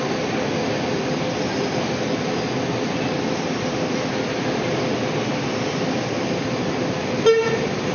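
Diesel coach engines idling and moving off with a steady rumble and hum. A brief, loud horn toot sounds about seven seconds in.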